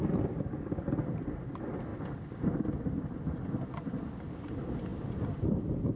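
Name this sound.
thunder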